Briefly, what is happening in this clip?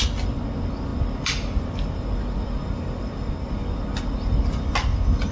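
A few scattered sharp clicks and taps from an air rifle and its scope being handled on a shooting rest, over a low steady background rumble.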